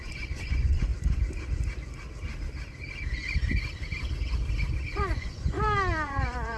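A cat meowing twice: a short call, then a longer one that falls in pitch, over a low steady rumble.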